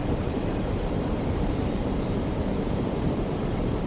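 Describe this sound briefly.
Hong Kong double-decker electric tram running past close by: a steady rumble of wheels on the street rails.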